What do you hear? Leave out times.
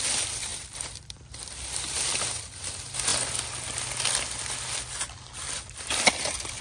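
Dry leaf litter and twigs crunching and rustling in irregular bursts.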